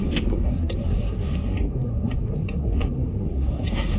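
Steady low rumble of a car heard from inside its cabin, with a few faint clicks of takeout packaging and a plastic spoon.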